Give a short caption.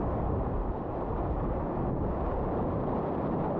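Whitewater rapids rushing around a paddle raft: loud, steady, deep rushing of churning river water.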